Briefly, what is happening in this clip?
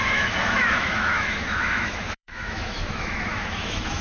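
Birds calling in the background, over a steady low background noise.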